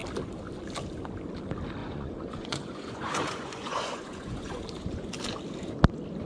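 Sea waves washing and wind on the microphone, with scattered small clicks and one sharp click about six seconds in.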